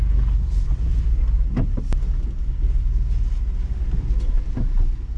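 Ford Bronco Badlands engine running with a steady low rumble as the SUV crawls slowly over a rocky trail, with a few brief knocks from the tyres and suspension on rock.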